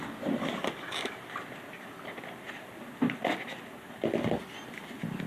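Handling noise from a small cardboard retail box and a pair of scissors on a wooden table: soft rustling, with a few sharp clicks and knocks about halfway through as the scissors are picked up.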